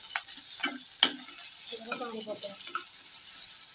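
Chopped onion, garlic, ginger and green chillies sizzling in oil in a kadai, with a spoon knocking against the pan three times in the first second and a half and scraping through the mixture about two seconds in as it is stirred.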